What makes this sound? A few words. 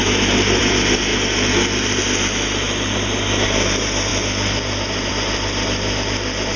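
belt sander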